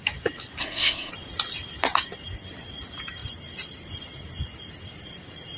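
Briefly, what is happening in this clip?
Crickets chirping in a steady, high trill, faint throughout.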